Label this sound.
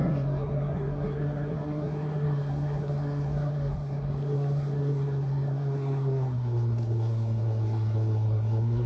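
boat motor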